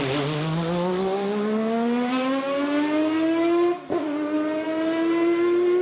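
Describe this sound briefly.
Rotary-engined Mazda race car at full throttle.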